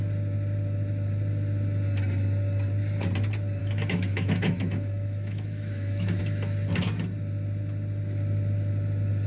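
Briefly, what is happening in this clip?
JCB 3DX backhoe loader's diesel engine running steadily under load, with scattered sharp knocks and clanks from the bucket work.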